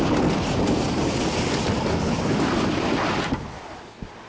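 Plastic ride tube sliding fast down a wet plastic-mat tube slide: a loud, even rushing noise mixed with wind buffeting the microphone. It drops away sharply about three and a half seconds in as the tube slows on the flat runout.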